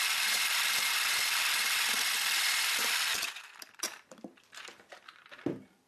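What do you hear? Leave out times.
A few clicks and knocks.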